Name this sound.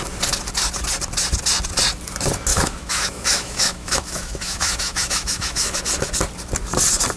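ink blending tool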